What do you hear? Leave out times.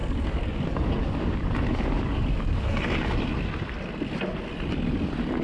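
Mountain bike being ridden over a snowy forest trail: the steady hiss of the tyres rolling on snow and dirt with scattered clicks and rattles from the bike, and wind buffeting the microphone in low surges now and then.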